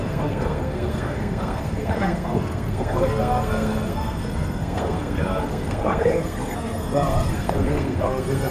in front of a media market strange noises distort the recording or better: the recording becomes a sensor for the radiation that distorts the sound